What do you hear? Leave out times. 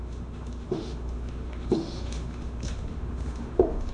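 Close-miked chewing and mouth sounds of a person eating soft food.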